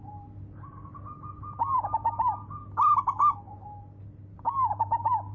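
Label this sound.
zebra dove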